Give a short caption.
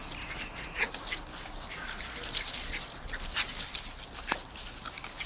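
Norwich Terrier puppies playing with an adult dog on grass and dry leaves: short scattered dog noises mixed with many small rustles and clicks.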